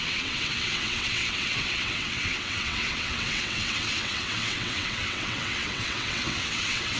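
Steam locomotive moving off slowly, with a steady hiss of steam from its open cylinder drain cocks over a low rumble.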